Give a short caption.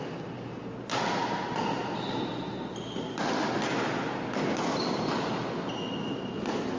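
Badminton rackets striking a shuttlecock in a rally.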